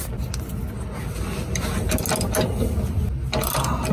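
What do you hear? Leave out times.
Ratchet wrench clicking in several short bursts as a socket turns the lower mounting bolt of a 1994 Ford F-150's rear shock absorber.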